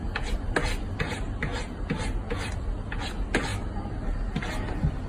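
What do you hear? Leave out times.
A cat's paw scratching and scraping at a shelf surface beside a piece of food.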